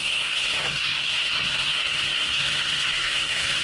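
Loud, steady hiss of steam escaping from a standing 1879 Beyer Peacock saddle tank steam locomotive.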